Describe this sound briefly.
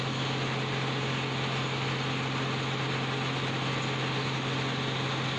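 Kinnow orange waxing and grading line running: a steady machine hum from its motors and conveyors, with a strong low tone held at one pitch and no change in level.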